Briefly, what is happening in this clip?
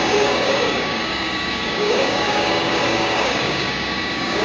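Flatbed UV printer running: a steady machine hum.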